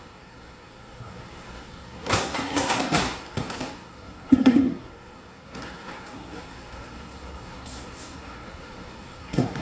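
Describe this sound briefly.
Intermittent knocks and bumps from handling on a grooming table and its tools.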